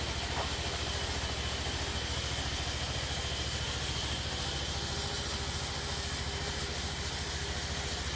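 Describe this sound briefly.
Sawmill vertical band saw running steadily with no load, not yet cutting. It makes a constant low drone with a thin high whine.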